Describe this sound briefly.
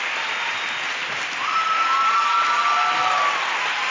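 Theatre audience applauding steadily.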